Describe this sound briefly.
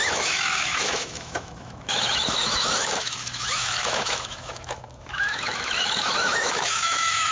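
RC monster truck's motor whining, rising in pitch each time the throttle is opened, several times over, with tyres scattering gravel in between. A few sharp knocks come as the truck hits the ground, one shortly after it leaps off a berm.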